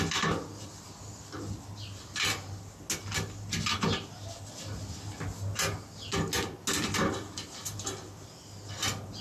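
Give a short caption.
Spoke key turning the spoke nipples of a rear bicycle wheel, a full turn each on the non-drive side to build up spoke tension.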